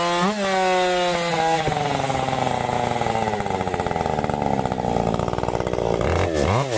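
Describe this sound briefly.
Ported Husqvarna 550 XP Mark II two-stroke chainsaw cutting firewood. It runs at full throttle with a high, steady pitch between cuts, and the pitch drops and wavers each time the chain bites into the wood. This happens several times over.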